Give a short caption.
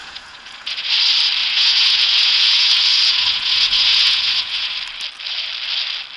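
Skis sliding and scraping over packed snow on a downhill run: a loud hiss that swells in three long stretches.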